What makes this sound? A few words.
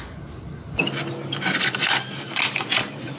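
hand tools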